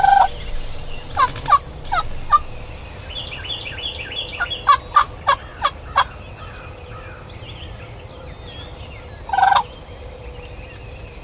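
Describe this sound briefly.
Wild turkey calls: several loud single notes and short rapid runs of notes.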